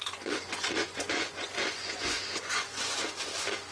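Chewing a Hot Cocoa Oreo sandwich cookie close to the microphone: a run of small, irregular crunches.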